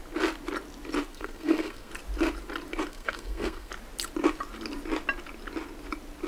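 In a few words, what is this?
chewing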